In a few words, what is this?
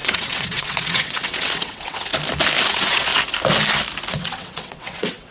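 plastic wrapping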